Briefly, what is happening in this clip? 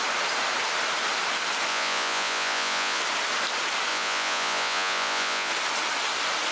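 Heavy thunderstorm rain falling steadily, an even, unbroken hiss.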